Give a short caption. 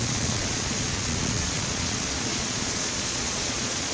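Heavy rain pouring steadily.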